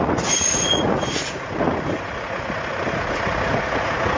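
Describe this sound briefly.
2001 Peterbilt 387 semi tractor's Caterpillar C15 inline-six diesel idling steadily.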